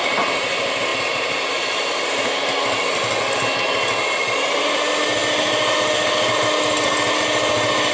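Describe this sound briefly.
Moulinex electric hand mixer running steadily, its beaters whipping egg whites and sugar into stiff meringue.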